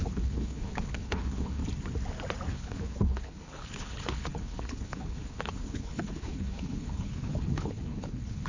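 Wind rumbling on the microphone, with scattered small clicks and knocks as a dead branch and tangled line are handled from a kayak.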